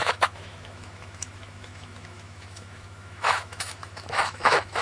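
A person slurping and chewing wide flat noodles in chili oil: a quick burst of slurps at the start, then a run of several slurps from about three and a half seconds in.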